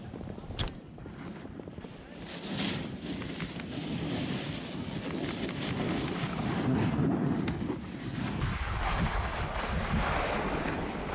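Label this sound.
skis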